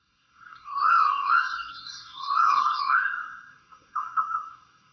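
A bird calling: two loud whistled phrases, each made of upward-sliding notes, then three short quick notes about four seconds in.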